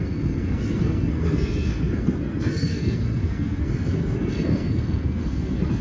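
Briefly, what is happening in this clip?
Freight train cars rolling past a grade crossing: a steady heavy rumble with a continuous irregular clatter and clicking of steel wheels on the rails.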